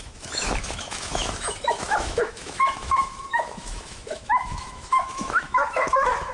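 Scent hounds baying: a series of drawn-out yelping cries begins about one and a half seconds in and thickens into overlapping voices near the end. This is the hounds giving tongue as they work a line. Footsteps squelch and crunch on slushy, icy ground before the baying starts.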